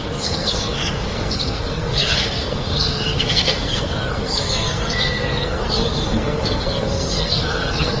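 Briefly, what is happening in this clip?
Birds chirping and singing, many short quick calls overlapping, over a steady background noise.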